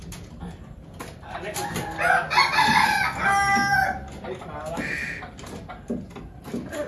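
A rooster crows once, a long call of about two seconds that ends on a held note, with light clicks and knocks around it.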